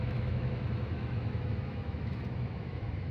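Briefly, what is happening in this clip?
BharatBenz 1624 bus engine and road noise heard from inside the front cabin while driving, a steady running hum with a held tone.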